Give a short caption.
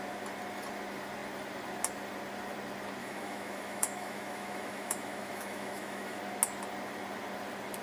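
Steady fan hum with a constant low tone.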